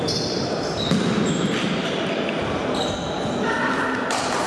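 Indoor futsal game sounds echoing in a large hall: the ball being kicked and bouncing on the wooden floor, with short high squeaks and players' shouts.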